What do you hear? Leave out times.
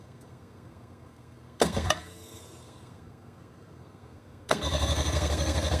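Electric starter cranking a Mercury 25 hp four-stroke outboard without it firing.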